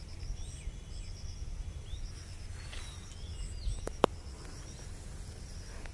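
Outdoor ambience of birds and insects: quick trains of high chirps and a few short sliding calls over a low wind rumble, with one sharp click about four seconds in.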